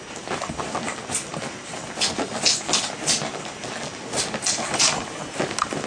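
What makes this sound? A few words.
dog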